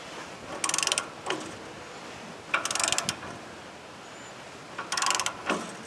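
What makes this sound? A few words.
ratchet wrench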